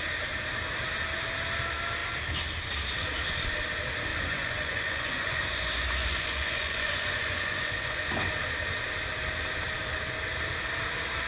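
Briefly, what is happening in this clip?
Electric go-kart running at speed, heard from the kart itself: a motor whine that rises and falls in pitch as it speeds up and slows for the corners, over steady rushing noise, with a couple of short knocks.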